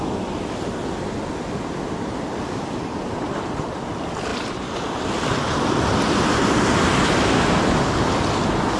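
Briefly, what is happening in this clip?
Ocean surf breaking and washing up the sand, swelling and easing wave by wave, with wind buffeting the microphone.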